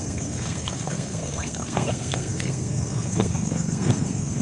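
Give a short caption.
Water sloshing and lapping as a person wades chest-deep and works his hands through the water.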